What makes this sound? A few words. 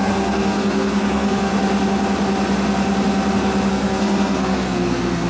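forklift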